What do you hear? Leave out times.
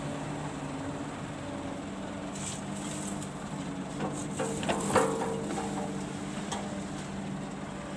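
Heavy diesel engine running steadily.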